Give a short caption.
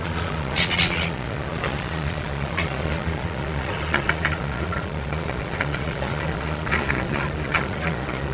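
Small clicks and scrapes of fingers handling a Mamiya 6 folding camera as its front lens cell is turned back onto the shutter.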